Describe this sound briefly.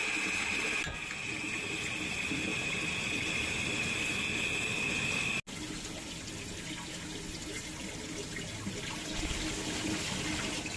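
Small clicks and rattles of a folding portable gas stove being taken from its cloth pouch and unfolded, over a steady rush of flowing water.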